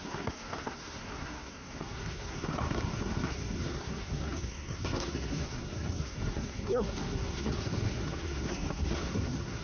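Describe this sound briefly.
Mountain bike descending a dirt singletrack: wind buffeting the microphone over a steady rumble and rattle of tyres and bike on dirt and roots.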